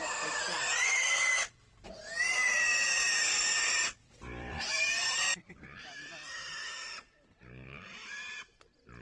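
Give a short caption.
A domestic pig squealing in distress as it is caught and held by people, long loud squeals one after another with short breaks.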